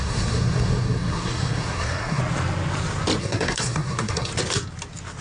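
Vehicle engine idling steadily, and from about halfway through a quick run of sharp clicks, knocks and rattles.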